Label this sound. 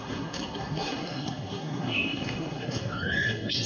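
animal calls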